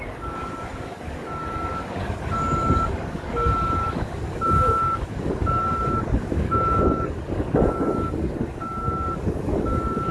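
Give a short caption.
Articulated transit bus reversing.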